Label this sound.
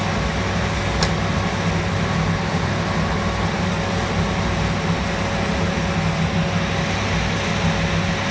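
machine hum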